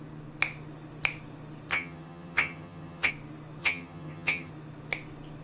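Finger snaps keeping a steady beat, about three every two seconds, eleven in all, some louder than others. A faint low steady hum runs underneath.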